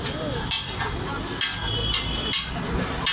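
Flat metal spatulas striking and scraping a large metal wok as pasta and vegetables are stir-fried, with sharp clangs about once a second. A steady sizzle of frying runs underneath.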